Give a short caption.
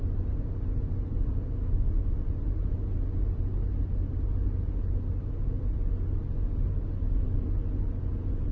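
Steady road and engine noise inside a car's cabin while driving on a highway, a constant low rumble of tyres and engine.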